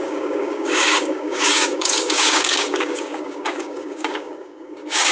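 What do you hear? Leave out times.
Freshly sharpened knife slicing through a sheet of paper.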